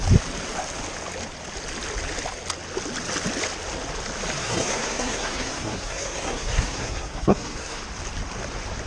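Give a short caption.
Gusty wind buffeting the microphone over choppy lake water, small waves lapping and splashing against the rocky shore.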